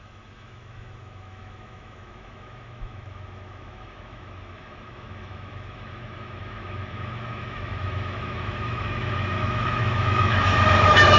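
Westbound BNSF intermodal train led by three GE diesel locomotives (ES44C4, Dash 9-44CW, ES44C4) approaching, its engine sound growing steadily louder. Near the end the lead locomotive passes close by and the sound peaks, with wheel and rail clatter.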